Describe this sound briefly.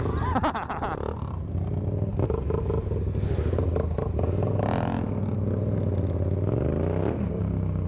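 Yamaha MT-07's parallel-twin engine through an aftermarket M4 exhaust, ridden hard: the engine note climbs and drops with the throttle.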